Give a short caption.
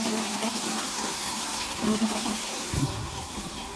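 Water spraying onto a horse as it is showered down during its bath: a steady rush of running water.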